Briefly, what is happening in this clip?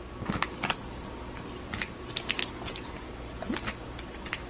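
Scattered light crinkles and clicks of clear plastic packaging bags as the bagged accessories are handled and set down.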